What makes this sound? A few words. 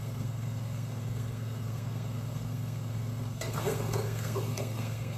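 ladle stirring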